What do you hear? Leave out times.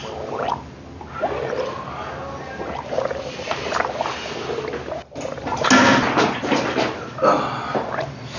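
Comic bathroom noises from a man on a toilet: voice-like straining sounds and wet, gargling flatulence noises.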